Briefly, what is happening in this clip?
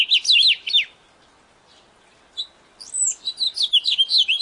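Male house finch singing.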